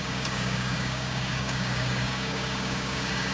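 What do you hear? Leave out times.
Kubota crawler rice combine harvester's engine running steadily as the machine travels.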